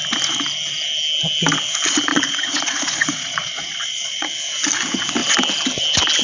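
Night insect chorus, a steady high trill, with scattered clicks, knocks and handling noise close to the microphone.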